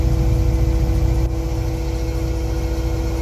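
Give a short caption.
Case IH 2188 Axial-Flow combine running under load, heard from inside the cab: a steady engine and machinery drone with a steady whine, while the unloading auger pours shelled corn into a semi trailer.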